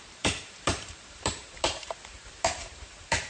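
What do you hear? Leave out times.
Machete blade chopping into a green bamboo culm, cutting a notch in it.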